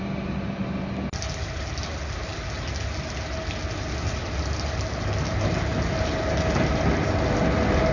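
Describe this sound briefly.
HŽ series 6112 electric multiple unit moving through a station: its traction drive whines in tones that glide up and down in pitch, over wheel and rail noise.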